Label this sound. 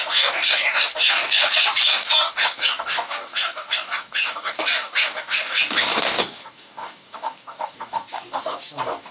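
partridge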